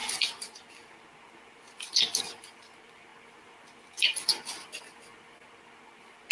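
Kitchen knife chopping sliced leek on a plastic cutting board: four short runs of quick cuts, about two seconds apart.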